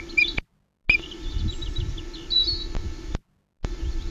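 Osprey calling with a few short, high whistled chirps, over fainter higher bird notes and a low rumble. The sound cuts out completely twice, each time for about half a second.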